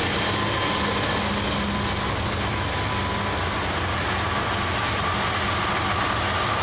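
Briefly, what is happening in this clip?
Loaded oil train passing close by.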